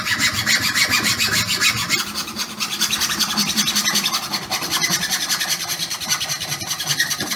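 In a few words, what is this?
hacksaw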